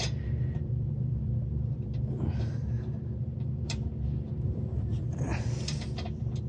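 A steady low mechanical hum, with a few sharp clicks and some rustling as tools and bolts are handled during hand assembly work.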